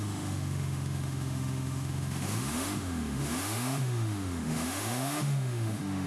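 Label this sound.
car engine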